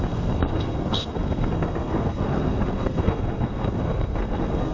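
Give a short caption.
Steady wind rush buffeting the microphone of a camera on a moving motorcycle, mixed with road and engine noise.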